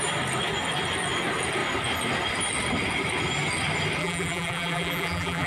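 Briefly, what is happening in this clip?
Continuous, rapid mechanical clatter from running machinery, steady in level with no single knock standing out.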